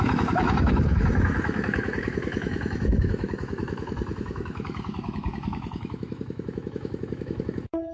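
Single-cylinder diesel engine of a two-wheel walking tractor chugging steadily, slowly fading, with one dull thump about three seconds in. The engine sound cuts off suddenly just before the end.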